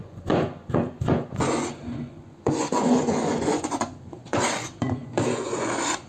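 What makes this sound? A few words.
knife chopping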